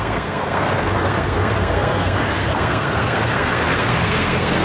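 Steady traffic noise on a wet city street: a hiss of tyres with a low engine hum beneath, growing slightly louder as vehicles pass close by.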